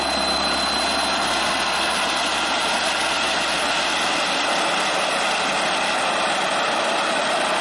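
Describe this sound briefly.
Airbus ACH145 D3 (five-bladed H145) helicopter hovering and manoeuvring low.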